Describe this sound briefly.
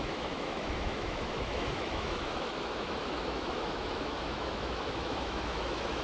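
Steady rush of flowing river water at an even level.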